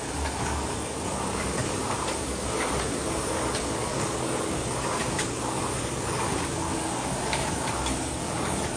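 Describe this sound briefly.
Air-resistance rowing machines and a ski ergometer in use: their fan flywheels give a steady whoosh.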